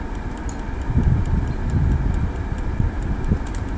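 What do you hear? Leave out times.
Prego air fryer running.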